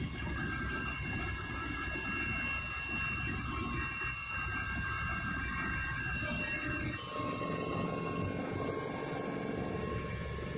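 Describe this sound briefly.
Helicopter cabin noise on the landing approach: a steady drone of rotor and engine with several high, steady whines on top.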